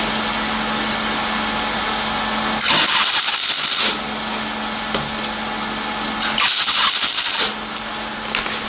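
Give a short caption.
Cigweld WeldSkill 135 A MIG welder tacking a new steel body panel.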